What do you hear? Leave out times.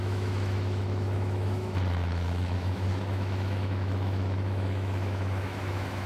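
Ford 7810 Generation III tractor's six-cylinder diesel working hard under load, pulling heavy trailed offset discs through hard stubble: a steady, loud engine drone that grows louder as the tractor approaches.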